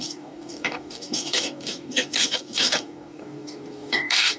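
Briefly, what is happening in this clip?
Kitchen knife chopping spinach leaves on a cutting board: quick, irregular taps of the blade striking the board in several short runs. A faint steady hum runs underneath.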